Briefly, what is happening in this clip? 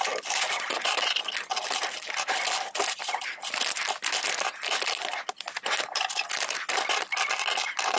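Small plastic building bricks being handled and pressed together, giving a steady run of little clicks and rustles, mixed with the crinkle of thin plastic parts bags.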